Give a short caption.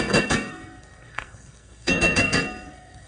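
A metal spoon knocking against cookware as butter is spooned into a saucepan.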